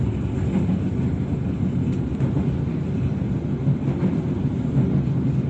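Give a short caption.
Passenger train coach running along the track, a steady rumble heard from inside the carriage, with a few sharp clacks from the wheels.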